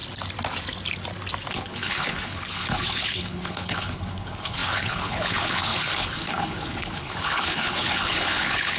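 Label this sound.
water splashing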